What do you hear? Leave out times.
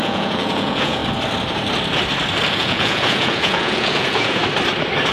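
Clyde/EMD G6B diesel-electric locomotive Y133 approaching and passing with a passenger train.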